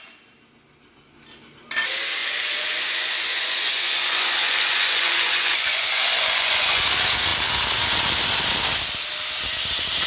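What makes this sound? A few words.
angle grinder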